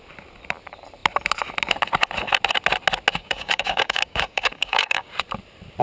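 Close handling noise on an action camera: rapid, irregular crackling and scraping as the camera is worked loose from its mount on the ATV rack. It starts about a second in and stops just before the end.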